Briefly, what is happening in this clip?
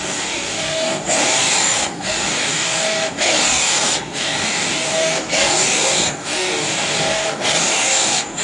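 NC-610A direct-to-garment T-shirt printer running a print: the print-head carriage sweeps back and forth over the shirt with a steady motor whine.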